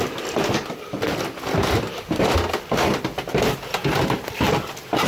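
Footsteps going down an indoor staircase, an irregular run of soft thuds several times a second, with rustling of coats and a backpack.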